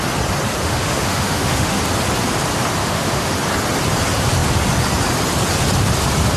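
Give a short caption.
Storm wind with rain.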